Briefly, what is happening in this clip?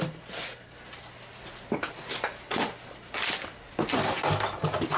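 Steel bar of a mini tire changer being levered around a small mower tire's bead: scattered clinks and scrapes of metal on the wheel rim and rubber.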